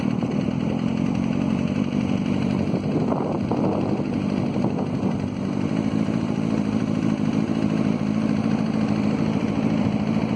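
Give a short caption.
Diesel-electric locomotive engine of a GE C30-7 running with a steady low drone while shunting.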